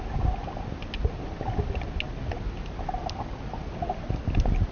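Underwater sound through a submerged camera: a low, muffled rumble of moving water with scattered sharp clicks and ticks.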